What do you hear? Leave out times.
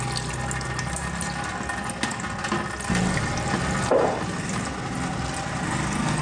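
Tap water running into a stainless steel sink as hands rinse and rub pieces of liver in a plastic basket.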